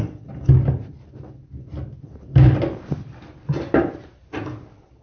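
A flat metal tool prying and chipping at a cut-through old bathtub drain, breaking it out of the tub: a run of irregular knocks and scrapes, the loudest about two and a half seconds in.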